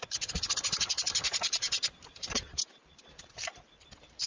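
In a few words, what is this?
hand tool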